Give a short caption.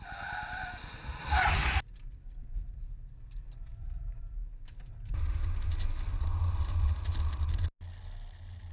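Ford Police Interceptor sedan driven hard through a cone course.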